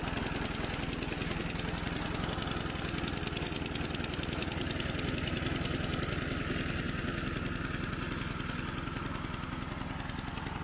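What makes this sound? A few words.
lawn mower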